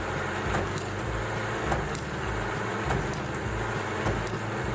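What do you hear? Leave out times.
Motorised building-block marble run running: a steady small-motor hum under a constant rattle of plastic balls rolling and clicking along plastic tracks and lift parts.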